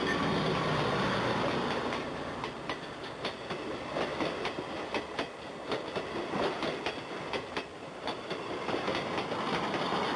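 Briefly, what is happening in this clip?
A DE10-type diesel locomotive drawing closer with its engine running.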